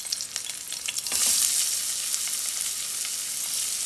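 Chopped ginger, garlic and sliced green chilli sizzling in hot oil in a pan, with many small crackles; the sizzle grows louder about one and a half seconds in.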